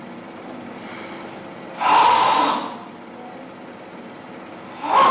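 Forceful ibuki breathing of a Goju-ryu kata: two hard, hissing exhalations, a longer one about two seconds in and a shorter one near the end, with a faint breath in before the first. Under them runs the steady hiss and hum of an old film recording.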